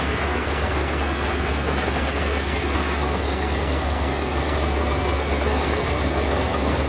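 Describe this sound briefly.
Kubota Dynamax REVO combine harvester's diesel engine and cutting machinery running steadily while it harvests rice, a constant low drone.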